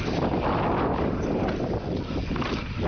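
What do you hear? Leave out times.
Heavy wind noise on the microphone of a rider on an off-road enduro motorcycle, with the engine running underneath and frequent short knocks.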